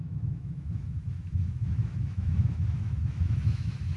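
Low, uneven rumble of background noise in a large, crowded church, with no clear single source standing out.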